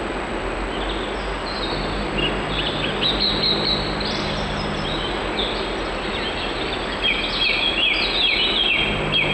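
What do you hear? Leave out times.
European robin singing.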